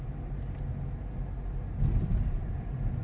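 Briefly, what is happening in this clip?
Car interior while driving: a steady low rumble of engine and road noise.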